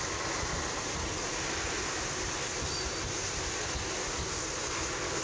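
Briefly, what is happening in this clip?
Freight train of coal gondola wagons rolling past at close range: a steady rumble of wheels on rail.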